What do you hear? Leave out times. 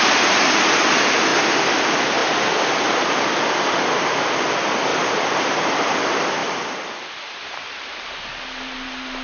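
River water rushing over rocks in a white-water cascade.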